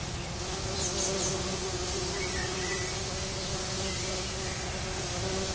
Bees on a huge kiwi plant
A recording of a lot of beens harvesting a huge kiwi plant